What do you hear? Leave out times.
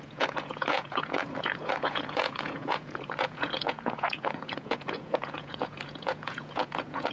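Close-miked eating.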